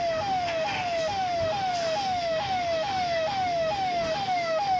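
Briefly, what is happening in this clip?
Emergency vehicle siren in a fast yelp.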